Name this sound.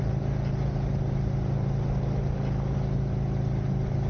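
motorcycle engine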